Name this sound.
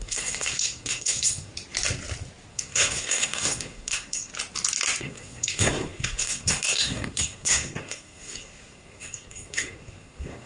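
plastic wrapping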